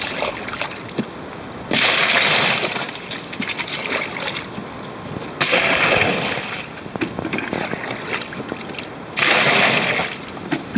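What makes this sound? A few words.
water pouring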